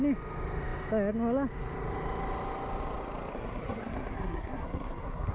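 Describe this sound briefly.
Motorcycle riding along a road, with its engine and wind noise as a steady rumble.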